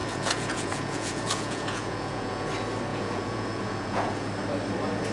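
Metal knife and fork cutting pizza in a cardboard delivery box: a quick run of clicks and scrapes for about two seconds, then a steady room hum.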